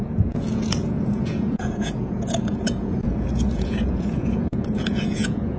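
Hand food preparation on a large snail and its shell: a run of short, crisp clicks and snips at an uneven pace, over a steady low hum.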